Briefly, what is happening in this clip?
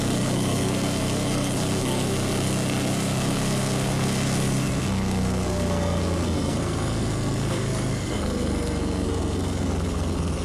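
Vehicle engine running while driving in traffic, its pitch rising and falling with speed, under heavy road and wind noise.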